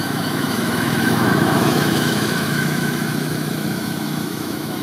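A motor vehicle, likely a motorbike, passing by: its engine grows louder to a peak about two seconds in, then fades away.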